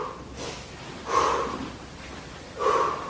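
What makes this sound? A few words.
breathing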